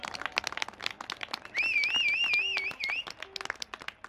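Scattered clapping from a crowd, with a loud warbling whistle that wavers up and down about four times a second for a second and a half near the middle.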